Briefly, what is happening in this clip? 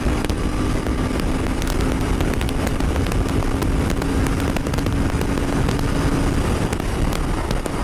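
Royal Enfield Continental GT 650's parallel-twin engine pulling at speed under heavy wind rush on the microphone.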